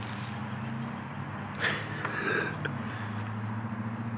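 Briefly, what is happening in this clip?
A golf club striking the ball on a tee shot.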